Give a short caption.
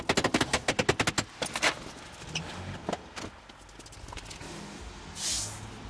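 A short hiss from an aerosol can and a few scattered knocks.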